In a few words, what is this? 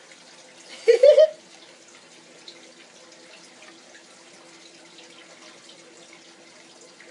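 voice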